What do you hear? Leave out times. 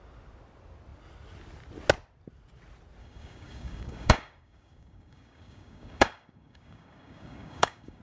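Axe splitting a log round on a chopping block: a few light taps.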